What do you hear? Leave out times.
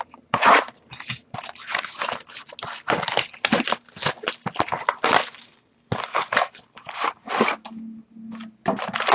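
A sealed cardboard trading-card box being opened by hand: the packaging crinkles, scrapes and tears in irregular bursts as the box is pulled apart and the contents slid out.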